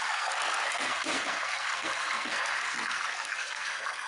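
Hot cooking oil sizzling steadily in a pan as pieces of food shallow-fry, with a couple of sharp crackles about a second in.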